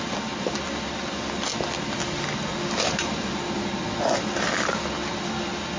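A few short, sharp clicks and knocks of gear being handled by hand, over a steady low hum.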